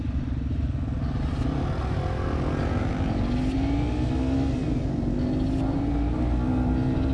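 Yamaha TW200's single-cylinder four-stroke engine running under way over a steady low rumble. From about two seconds in its pitch climbs in repeated rising sweeps as it accelerates.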